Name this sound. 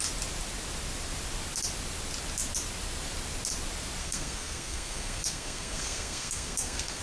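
computer mouse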